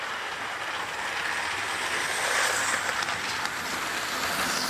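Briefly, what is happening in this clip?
Model railway trains running on the layout: a steady hum of locomotive motors and wheels on the rails, swelling several times as the trains come nearer the camera.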